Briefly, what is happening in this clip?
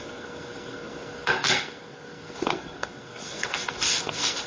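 Small metallic clicks and a brief scrape as the key-turned plug of a Corbin mortise cylinder lock is slid out of its housing behind a follower.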